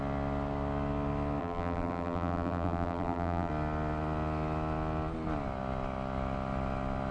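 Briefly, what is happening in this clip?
Yamaha YZF-R125's 125 cc single-cylinder four-stroke engine accelerating hard through the gears.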